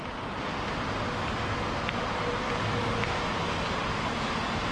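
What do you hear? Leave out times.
Steady background noise of road traffic carried into an open-sided station concourse.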